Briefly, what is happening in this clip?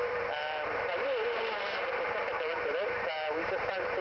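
A distant station's voice comes through the HR2510 transceiver's speaker on 27.085 MHz. The voice is warbling and hard to follow, buried in heavy static hiss.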